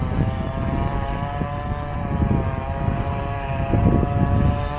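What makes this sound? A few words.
engine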